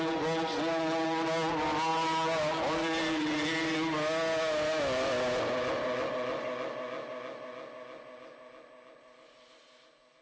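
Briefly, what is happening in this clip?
A man's chanted Quran recitation: one long, ornamented note held with a wavering pitch.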